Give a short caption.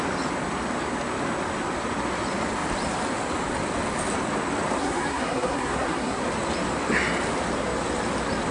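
Electric RC rock crawler with two Novak Fifty Five motors on its axles, driving slowly over rocks: a steady, even drone from the motors and gearing with a few faint clicks.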